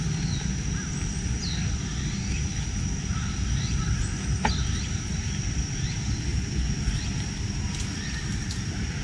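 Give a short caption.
Outdoor garden ambience.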